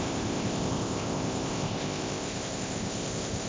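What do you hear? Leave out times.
A large waterfall in high flow: a loud, steady rush of falling water and spray.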